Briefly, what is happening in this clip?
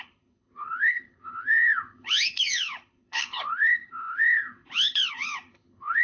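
Indian ringneck parakeet calling: a run of short whistles that rise and fall, broken by four or five harsh, downward-sweeping screeches.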